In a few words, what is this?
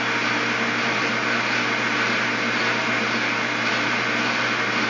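lathe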